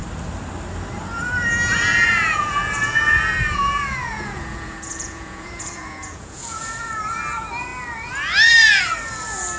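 Two domestic cats in a face-to-face standoff, caterwauling at each other with long, wavering yowls. Two drawn-out yowls come in turn, the second peaking in a louder wail that rises and then falls about nine seconds in.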